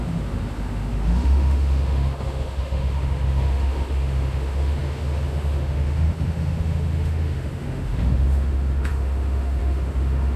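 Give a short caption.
Scania R 144 G's 14-litre V8 diesel engine idling: a steady low rumble that swells and eases a few times.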